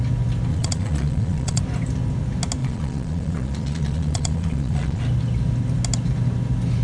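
Computer mouse clicking: five sharp double clicks, spaced one to two seconds apart, over a steady low hum.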